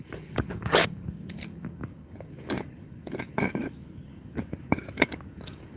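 Handling noise: irregular short scrapes and clicks of a plastic bug-viewer container being moved about and held, with the loudest scrape about a second in.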